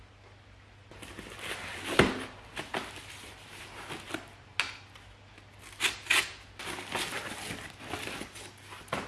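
Corrugated cardboard and plastic packing wrap being handled, torn and pulled off by hand. Irregular crinkling and rustling with a few sharp snaps.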